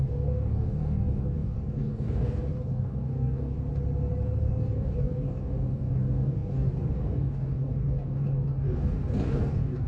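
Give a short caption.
Volvo D7C250 inline-six diesel engine of a Volvo 7700 city bus, heard from inside the cabin.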